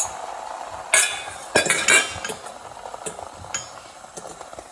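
Metal whisk and stainless steel mixing bowl clinking: three sharp clinks between about one and two seconds in, then a few lighter clicks as the bowl and whisk are handled after pouring the eggs.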